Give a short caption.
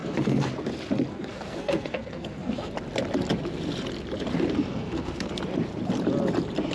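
Choppy water slapping and lapping against a kayak's hull, with wind on the microphone and irregular knocks of gear being handled on the kayak.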